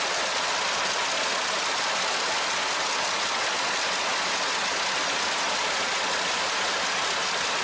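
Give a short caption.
Combine harvester running steadily at close range, its engine and threshing machinery going under load as the header cuts flattened, lodged rice.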